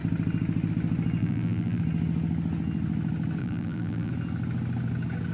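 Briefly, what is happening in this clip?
A small engine running steadily at idle, an even low pulsing hum that does not rise or fall.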